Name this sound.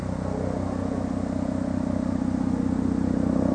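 helicopter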